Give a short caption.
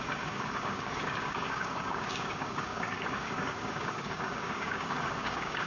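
A pot of stew simmering on a gas stove, bubbling steadily, with a few faint clicks as it is stirred.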